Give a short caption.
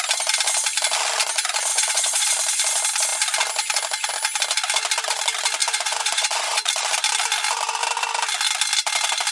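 Steel-shelled drum kit played in sped-up timelapse audio: a dense, rapid clatter of drum hits and cymbal wash.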